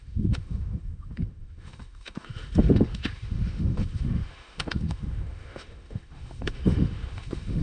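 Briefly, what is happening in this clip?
Irregular gusts of wind rumbling on the microphone, with crunching footsteps on gravel and snow.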